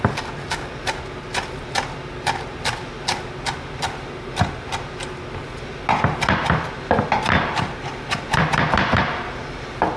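Chef's knife chopping fresh basil on a wooden cutting board: a steady run of light knocks about two or three a second, then faster, louder bursts of chopping from about five and a half seconds in.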